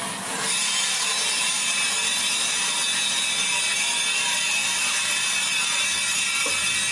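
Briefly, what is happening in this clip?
Freshly roasted coffee beans dropping out of the roaster drum into the cooling tray and rattling as the tray's rotating arms stir them.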